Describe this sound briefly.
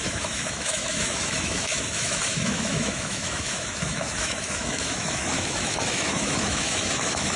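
A flash-flood mudflow rushing past, heard as a steady low rushing noise with wind buffeting the microphone.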